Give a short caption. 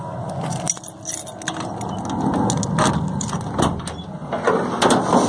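A bunch of keys jangling in hand.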